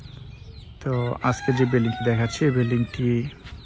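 A rooster crowing in the background, starting about a second in and lasting about a second and a half, over a man's voice.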